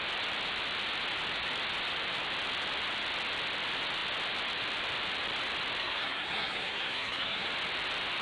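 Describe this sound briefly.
Steady, loud wind rush over the microphone of an action camera riding on a Honda Fireblade motorcycle at motorway speed.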